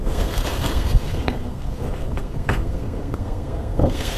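Bristle brush working thick oil paint on canvas: two soft, scratchy swishes of strokes, with a few light taps in between.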